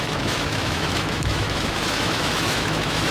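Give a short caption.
Heavy typhoon rain pelting a moving car in a steady, dense downpour, mixed with the hiss of tyres on the flooded road and a faint low engine hum.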